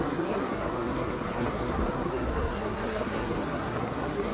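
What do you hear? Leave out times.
Steady rush of a mountain river's current flowing past, with a few faint small ticks over it.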